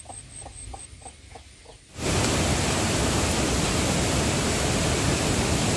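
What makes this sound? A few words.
stream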